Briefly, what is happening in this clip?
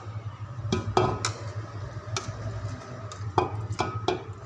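Metal spoon clinking and scraping against an aluminium cooking pot and a steel bowl as a vegetable-and-chicken mixture is tipped onto boiled rice and spread, in a run of sharp irregular clinks.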